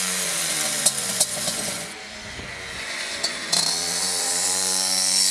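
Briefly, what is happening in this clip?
Puch Maxi S moped's small single-cylinder two-stroke engine breathing through a Proma GP exhaust.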